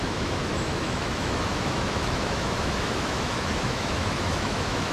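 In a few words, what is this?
stream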